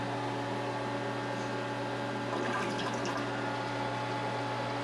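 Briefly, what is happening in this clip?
Reef aquarium pumps running: a steady hum with several fixed tones over a hiss of moving water.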